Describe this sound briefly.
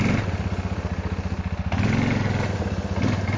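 Bashan 250 ATV engine running at idle, revved briefly several times, each rev rising and falling back, as the quad is shuffled back and forth.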